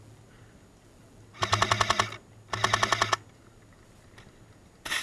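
Airsoft light machine gun firing three short bursts on full auto, a fast, even clatter of shots; the third burst comes about five seconds in.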